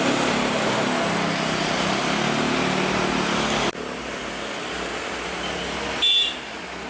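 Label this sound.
traffic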